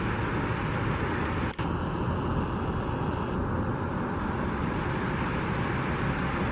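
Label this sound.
river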